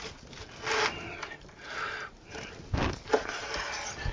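Large knife sawing through smoked brisket on a wooden cutting board, the blade rasping through the crusty bark in a few strokes, with a couple of dull knocks against the board in the second half.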